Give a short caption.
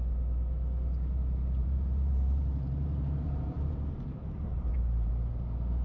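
Semi-truck heard from inside its cab on the move: a steady low engine drone with road noise that shifts in level a few times.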